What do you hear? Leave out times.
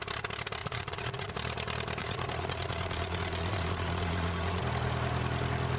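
Van's RV-6A's Lycoming four-cylinder engine and propeller on a hot start.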